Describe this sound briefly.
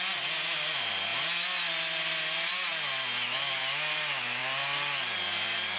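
Two-stroke chainsaw cutting into the base of a big poplar trunk, its engine pitch wavering up and down as the chain bites under load.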